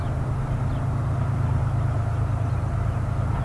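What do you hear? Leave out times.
Diesel freight train approaching: a steady low engine rumble with faint steady whining tones above it, growing louder throughout.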